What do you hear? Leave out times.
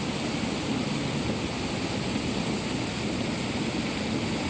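Fast mountain stream rushing and splashing over rocks and boulders, a steady continuous sound of white water.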